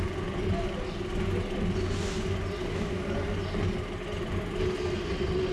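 Steady low rumble and vibration of a bicycle rolling over brick paving, as picked up by a bike-mounted camera, with a faint steady hum running under it.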